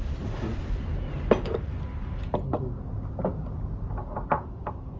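A handful of light clinks and knocks from about one and a half seconds in until near the end, over a steady low rumble.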